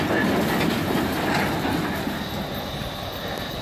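Wheeled steel barrier wall sections rattling and rumbling as they are towed over pavement behind a pickup truck, the noise fading steadily as the towed wall pulls away and slows.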